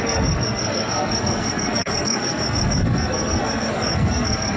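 Insects chirping steadily in a fast, even pulse, about nine chirps a second, with a few brief breaks. Underneath is a low rumble that swells and fades.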